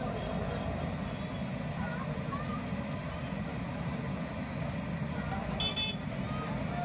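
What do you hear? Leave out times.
Busy street-market din: a steady low rumble of traffic with background crowd chatter throughout.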